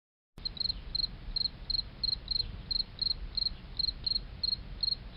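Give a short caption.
Cricket chirping.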